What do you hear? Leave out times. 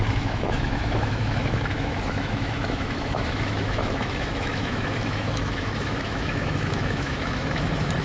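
Water running from the spouts of a stone fountain and splashing steadily into its basin.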